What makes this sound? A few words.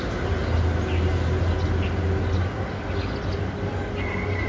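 rooster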